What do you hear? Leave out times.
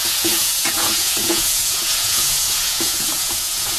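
Chopped capsicum and onions sizzling in hot oil in a nonstick kadai, with a plastic spoon stirring and scraping the vegetables around the pan.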